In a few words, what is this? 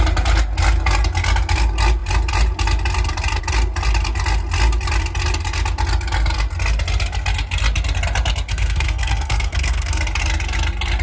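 car engine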